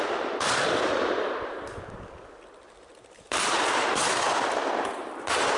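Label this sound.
shotgun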